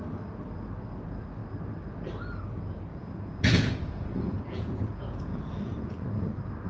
Marina Göcek, Turkey - 918b people leaving boats
As most of the boats are rented from Saturday to Saturday, this is the night when people start to move out - some of them early in the morning.
AB stereo recording (17cm) made with Sennheiser MKH 8020 on Sound Devices MixPre-6 II.